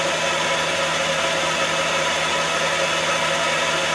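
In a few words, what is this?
milling machine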